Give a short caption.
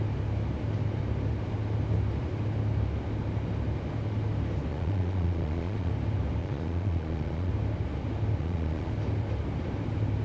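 Cummins ISL9 turbocharged inline-six diesel of a 2011 NABI 40-SFW transit bus running on the road, a steady low drone.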